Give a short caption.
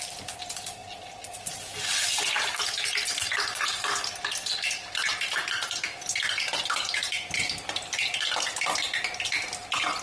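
Frozen youtiao (Chinese fried dough sticks) frying in hot oil in a stainless steel wok. After a brief splash as the dough goes in.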